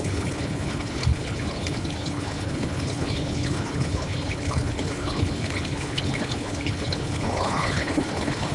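Water trickling and pouring in an aquaponics flood-and-drain grow bed with a bell siphon, the bed going through its tide cycle. There is a steady low hum underneath, and the splashing grows a little stronger about seven and a half seconds in.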